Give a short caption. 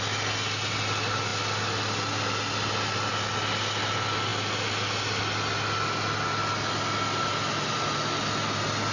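A 1994 Ingersoll-Rand T3W drill rig's engine runs steadily and loudly, with a steady high whine over it, while the hydraulics lower the mast.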